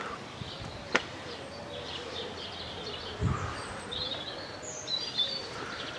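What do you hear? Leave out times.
Small birds chirping and singing.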